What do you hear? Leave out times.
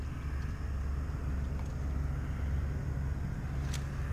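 Steady low rumble.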